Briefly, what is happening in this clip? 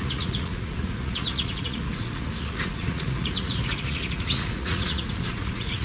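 Small wild birds calling faintly.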